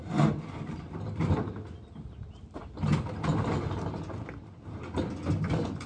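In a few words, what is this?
refrigerator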